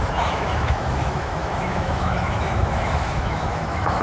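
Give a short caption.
Outdoor ambience: a steady wash of background noise that swells and fades.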